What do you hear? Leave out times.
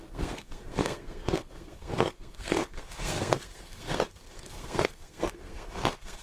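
Crunching of frozen shaved ice being bitten and chewed, a dense run of sharp, irregular crunches with no pause.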